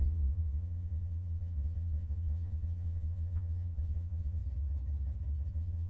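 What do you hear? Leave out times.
Car engine idling steadily: a loud, deep rumble heard from inside the cabin.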